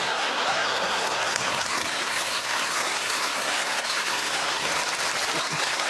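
Studio audience applauding, a steady spread of many hands clapping.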